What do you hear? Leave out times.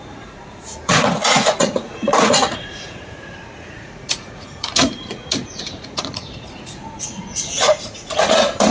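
Dishes and steel utensils clinking and knocking against a dishwasher's wire racks as the racks are pulled out and loaded. The knocks come irregularly.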